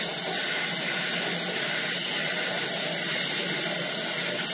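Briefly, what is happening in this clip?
SATA 4000 spray gun with a 1.4 tip spraying paint.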